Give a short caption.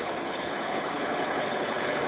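Class 150 Sprinter diesel multiple unit departing.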